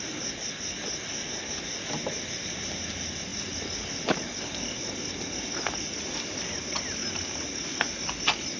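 Crickets trilling steadily at a high pitch, with a few short sharp clicks about halfway through and near the end.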